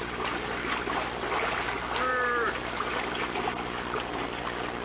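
Water splashing and lapping in a small above-ground pool as children move about in it, with one short child's call about two seconds in, over a steady low hum.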